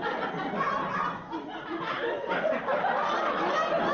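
Audience laughing, dipping briefly and then building again.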